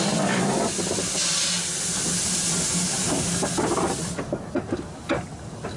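Steam hissing loudly from the 0-4-2 steam locomotive Kilrie as it moves slowly past. The hiss cuts off suddenly about four seconds in, leaving a scatter of knocks and clanks from the locomotive.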